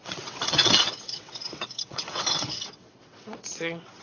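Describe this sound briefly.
Black plastic garbage bags being rustled and shifted inside a plastic wheeled trash cart.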